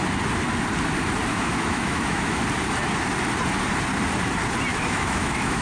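Steady wash of ocean surf breaking on the beach, with wind rumbling on the microphone.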